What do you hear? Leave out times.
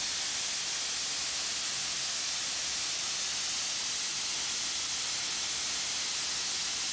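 Standing Metropolitan steam locomotive venting steam with a loud, steady hiss.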